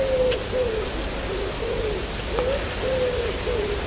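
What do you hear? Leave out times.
A pigeon cooing over and over in a long series of low, soft coos.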